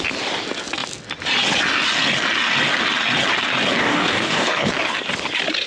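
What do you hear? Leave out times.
Hand-cranked ice auger drilling into lake ice.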